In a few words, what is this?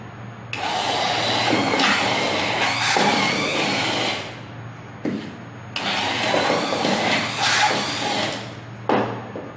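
hand blender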